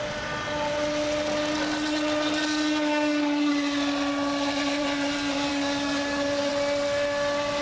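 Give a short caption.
Pro Boat Shockwave 26 RC speedboat's brushless motor whining at speed on the water.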